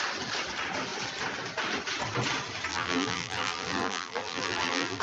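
Hailstones pelting down heavily: a steady, dense clatter of countless small impacts.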